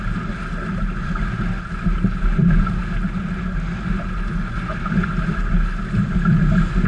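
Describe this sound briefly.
Water rushing and splashing along the hulls of a Tramp trimaran sailing at speed, surging in loudness, with wind buffeting the microphone.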